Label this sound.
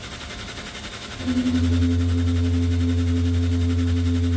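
organ pipe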